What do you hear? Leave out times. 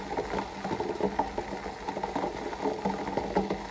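Seawater boiling hard in a pot, a dense bubbling and popping as it is boiled down to make salt.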